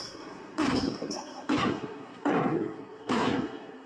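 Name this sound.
ball bounce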